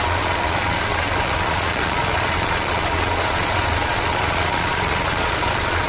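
Carburetted Mercedes-Benz M102 1998 cc four-cylinder engine idling steadily after warming up.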